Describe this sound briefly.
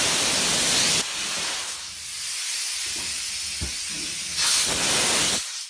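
High-pressure air blasting out of an open SCBA bottle valve in a loud, continuous hiss as the bottle is bled down.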